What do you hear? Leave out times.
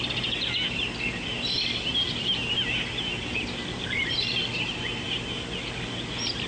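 Many birds chirping and twittering together: a continuous dense chorus of short, high calls.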